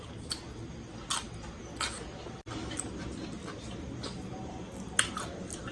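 Close-up eating sounds: a person chewing smoked pork and rice with the mouth closed, with scattered soft wet clicks and fingers mixing rice and curry on a plate. The sound drops out for an instant a little under halfway through.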